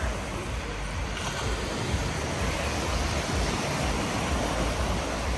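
Gentle sea surf washing onto a sandy beach, a steady rushing noise, with wind rumbling on the microphone.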